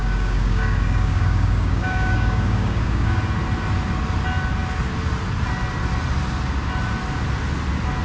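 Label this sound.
bell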